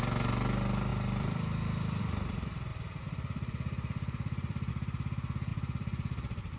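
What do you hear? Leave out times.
MachPro MP15 mini excavator's small diesel engine running under hydraulic load while the boom and arm are worked, with scattered knocks and clatter.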